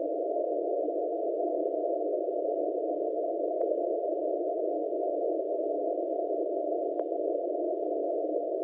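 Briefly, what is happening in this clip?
Icom IC-7200 shortwave receiver hissing with band-limited static through a narrow CW filter on the 20 m NCDXF beacon frequency.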